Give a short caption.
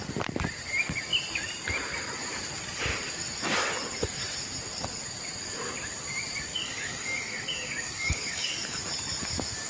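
Steady high-pitched drone of insects such as crickets.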